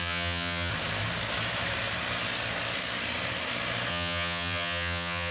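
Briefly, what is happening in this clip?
Classic red Farmall pulling tractor's engine idling steadily while hooked to the sled before its pull, with no revving.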